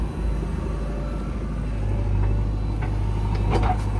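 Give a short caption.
Heavy diesel engines of a Tata tipper truck and a JCB 3DX backhoe loader running steadily.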